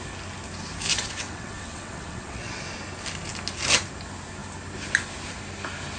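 Hands rubbing and dabbing at a paper art-journal page: soft rustling and brushing, a brief swish a little over half a second in, then a sharp click about three and a half seconds in and a short tick about a second later, over a low steady hum.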